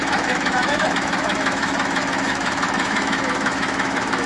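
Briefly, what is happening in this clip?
TAFE 45 DI tractor's diesel engine idling steadily, with a regular firing beat.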